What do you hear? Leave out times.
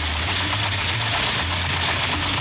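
Stationary diesel engine running steady and noisy, driving a Ferris wheel ride through V-belts and pulleys.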